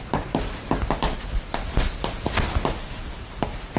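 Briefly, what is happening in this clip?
Chalk tapping and scraping on a blackboard as words are written.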